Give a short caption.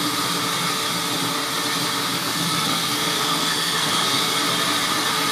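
A large vertical band saw running steadily and cutting through a thick slab of rain tree timber, a continuous hiss with steady tones.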